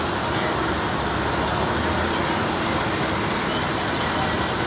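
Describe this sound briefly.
A sleeper coach's diesel engine running as the bus moves slowly past, over steady traffic noise.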